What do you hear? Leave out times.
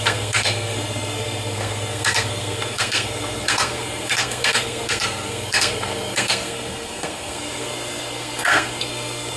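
Keystrokes on an original IBM PC keyboard (Model F), typed in quick bursts of clacks over a steady low hum.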